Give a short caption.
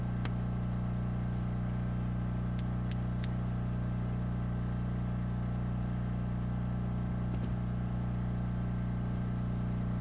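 A generator running at a steady speed, giving a constant hum with no change in pitch.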